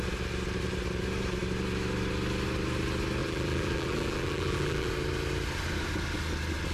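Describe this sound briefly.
2019 Yamaha R1's crossplane inline-four engine running at low cruising speed. Its note rises slowly and drops back several times as the throttle changes.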